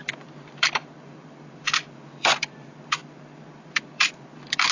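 Scattered, irregular computer keyboard and mouse clicks, about ten in all, the loudest about two and a half seconds in, over a faint steady low hum.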